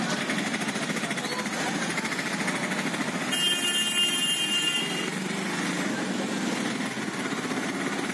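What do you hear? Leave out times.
Motorcycle engine running while riding through a narrow, busy street, with the noise of other motorbikes around.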